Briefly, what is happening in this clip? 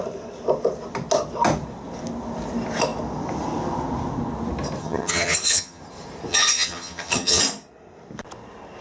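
Steel tooling and hand tools clinking and clanking as a cutter holder and spanner are handled at a milling machine's spindle. Many separate sharp clinks.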